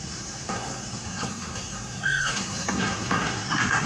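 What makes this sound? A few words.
rustling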